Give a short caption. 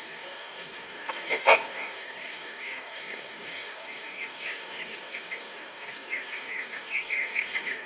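Forest insects chorusing: a steady, pulsing high-pitched trill throughout.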